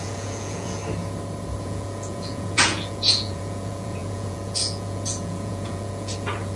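A steady low electrical hum with a few faint short clicks or rustles about two, three, four and a half and six seconds in.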